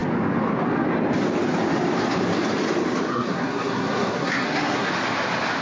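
Steel roller coaster train running along its track, a steady rumble with voices faintly mixed in.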